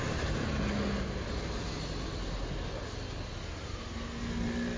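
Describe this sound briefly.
Motorcycle engine running under way in traffic, its pitch rising and falling as the rider speeds up and eases off.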